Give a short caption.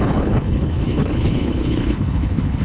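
Motorcycle engine running under way, heard from the rider's own bike as a dense low rumble.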